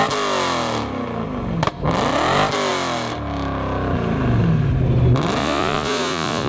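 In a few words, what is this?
car exhaust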